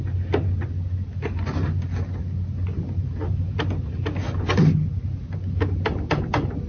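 Scattered light clicks and taps of a hand on a portable 12-volt fridge's control panel and case, a couple of them louder about four and a half and six and a half seconds in, over a steady low hum. The fridge itself does not start, because a negative wire inside it is disconnected.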